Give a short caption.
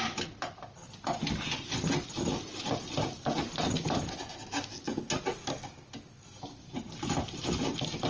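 Phillips screwdriver backing screws out of a steel hard drive cage: irregular small metallic clicks, ticks and scrapes of the tip and screws against the sheet metal, in runs with short pauses.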